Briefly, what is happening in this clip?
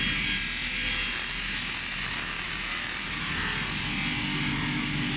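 CNC polishing machine running: a steady motor hum with its wheel hissing against metal dome caps as it mirror-polishes them.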